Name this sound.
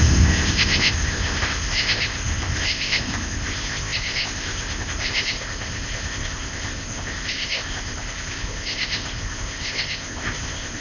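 cricket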